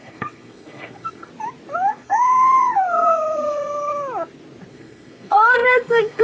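Husky puppy giving one long howl of about two and a half seconds that rises and then slowly falls, after a few small whimpers. Near the end, a run of loud, short, high-pitched voice sounds begins.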